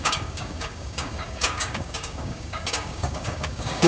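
Footsteps crunching in snow as a person walks, heard as irregular short crisp snaps over a low steady rumble.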